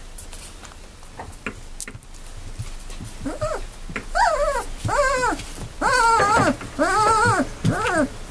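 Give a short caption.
Three-week-old Doberman puppies whining.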